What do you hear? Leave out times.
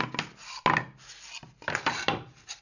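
Thin wooden board panels being laid down and slid over one another on a wooden desk, with the paper templates on them rustling. There are about five short bouts of knocking and scraping.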